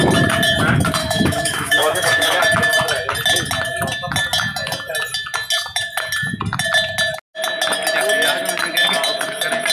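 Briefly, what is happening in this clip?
Mule's harness bell ringing steadily as the animal walks.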